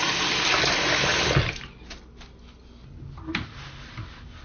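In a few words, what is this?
water tap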